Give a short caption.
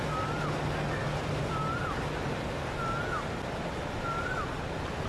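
Floodwater rushing across a road as a heavy tanker truck drives through it, with the truck's engine as a low steady hum under the water noise.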